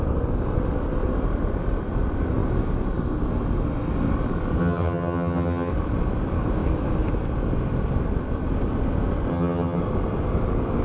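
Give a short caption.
Suzuki V-Strom 250's parallel-twin engine running at a steady cruise, its note drifting slowly up and down, under a heavy, steady rush of wind on the camera microphone.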